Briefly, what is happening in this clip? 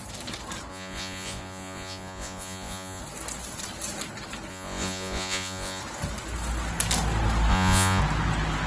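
Soil and roots rustling and crumbling as a tomato plant's root ball is worked out of a plastic pot.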